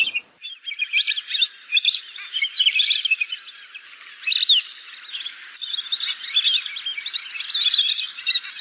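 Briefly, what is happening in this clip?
A flock of lesser whistling ducks calling.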